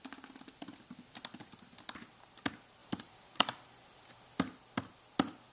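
Typing on a computer keyboard: a quick run of light keystrokes, then slower, louder single key presses about half a second apart near the end.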